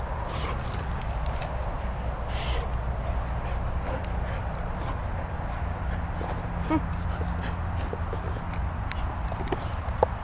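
A boxer dog snuffling and mouthing a plush toy close by, with a few short sniffs and small clicks, over a steady low rumble.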